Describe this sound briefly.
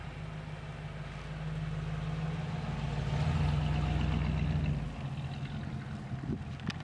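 1957 Chevrolet Bel Air's 283 cubic-inch V8 running through its dual exhaust as the car pulls away and drives past, over several spliced shots. The engine note rises and falls with the throttle, and drops out briefly at the cuts.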